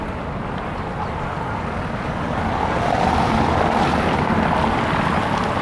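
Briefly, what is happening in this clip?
A car driving past on the street.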